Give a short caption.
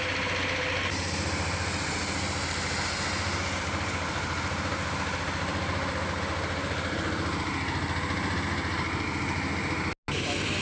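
Engine of a small fire tender running steadily to pump water, with the hiss of a hose jet spraying onto smouldering wood and ash. Voices are heard now and then over it.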